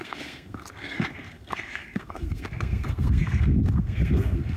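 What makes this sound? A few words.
footsteps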